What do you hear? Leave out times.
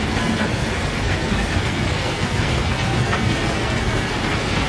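Steady light rain from a distant typhoon, an even hiss with faint scattered drop ticks.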